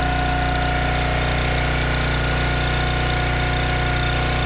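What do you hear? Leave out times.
Log splitter's small engine running steadily.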